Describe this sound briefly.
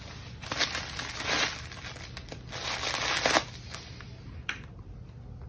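A cat nosing and pawing at a red Christmas present, rustling and crinkling its wrapping in several short bursts, over a steady low hum.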